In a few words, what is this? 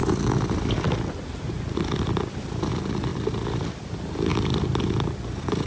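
cat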